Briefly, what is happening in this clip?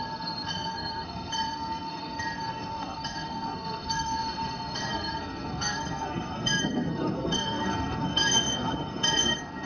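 Diesel locomotive approaching at low speed, its engine rumble growing steadily louder, over a steady high ringing tone with a regular beat.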